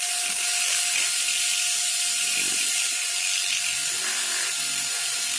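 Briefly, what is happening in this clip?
Milwaukee cordless drill spinning a slotted rod with emery cloth inside a Husqvarna 55 chainsaw cylinder bore, the cloth turning against the bore to clean off aluminum transfer, over a steady motor whine.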